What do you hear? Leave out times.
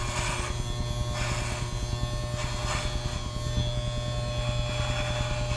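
Electric hair clippers buzzing steadily as they cut a head of hair down to a buzz cut, with a hiss that comes and goes as the blades run through the hair.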